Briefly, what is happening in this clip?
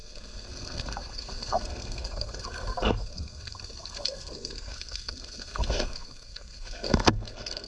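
Underwater sound picked up by a camera on a diver's speargun: water rushing and gurgling past the housing, with irregular knocks and clicks from the diver's movements and gear.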